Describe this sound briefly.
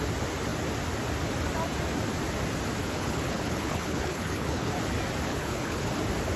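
Rocky forest stream rushing over boulders in small cascades.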